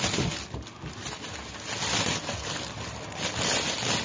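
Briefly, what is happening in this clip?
Clear plastic wrapping crinkling as it is handled and pulled off a room heater.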